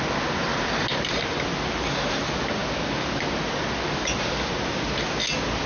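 Light metal clicks and ticks as the valve key is worked on the control valve of an Optimus Svea 123 white gas stove, scattered singly with the loudest about five and a half seconds in and a quick run of three just after, over a faint steady hiss.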